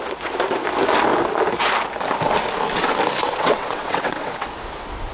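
Footsteps crunching on gravel, irregular and fading away over the last couple of seconds.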